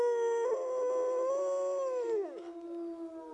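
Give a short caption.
Several wolves howling in chorus: long, overlapping howls that slide up and down in pitch.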